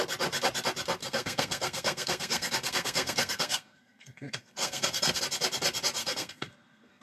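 Flat metal hand file rasping back and forth across the edge of a plastic remote-control casing, cutting a notch for a charging socket, in fast, even strokes. The filing stops briefly about three and a half seconds in, resumes for about two seconds, and a single knock follows near the end.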